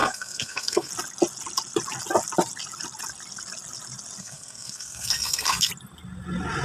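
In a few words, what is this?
frying pan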